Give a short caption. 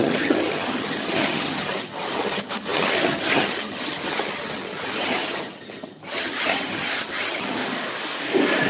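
Terry-cloth towel rubbed back and forth over a wet hardwood floor in repeated strokes, with a few short pauses. This is the excess rinse water being wiped up after the paint has been stripped.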